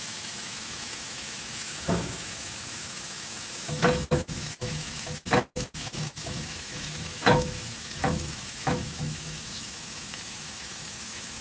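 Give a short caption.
Sliced mushrooms sizzling in butter in frying pans, a steady hiss. A silicone spatula stirs them now and then.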